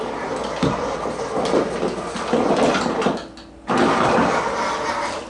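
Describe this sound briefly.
A 1/8-scale electric RC buggy's 5065 320kv brushless motor, driven by a VESC, whirring as the buggy climbs over rubber tires and drives on a hard floor, with the rough scrub of its tires.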